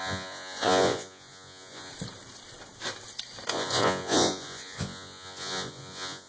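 Scattered knocks, scrapes and rubbing as a riding-mower tire on its metal rim is worked by hand and with needle-nose pliers while fishing the inner tube's valve stem back through the rim's valve hole. The loudest knock comes about half a second in, with a few more around three and a half to four seconds in.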